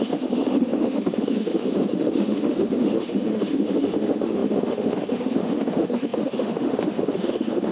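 Steady rumbling and rattling noise of riding in a moving camel cart on a dirt road.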